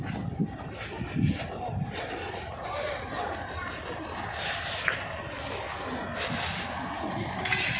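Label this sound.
voices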